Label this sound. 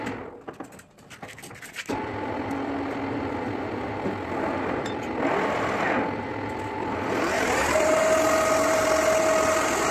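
lathe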